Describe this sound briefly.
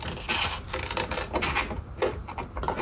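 Small, very pointed detail scissors cutting a paper label strip: a series of faint snips and paper rustles.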